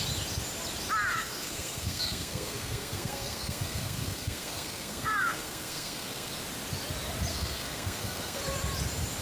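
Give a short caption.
Outdoor ambience with birds calling.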